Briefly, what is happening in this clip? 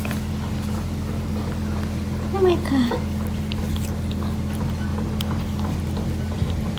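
A cat purring steadily and low while it licks and grooms a kitten, with soft wet licking sounds.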